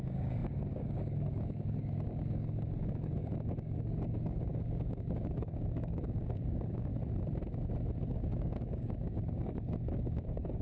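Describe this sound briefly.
Indian V-twin cruiser motorcycle running at steady road speed, its engine note under heavy wind rumble on the handlebar-mounted camera's microphone.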